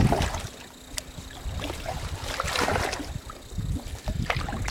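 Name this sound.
kayak paddle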